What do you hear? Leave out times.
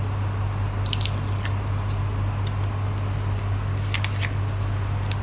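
A steady low hum throughout, with a few faint short crackles from a pointed pick lifting the adhesive cover film off a sand-painting board.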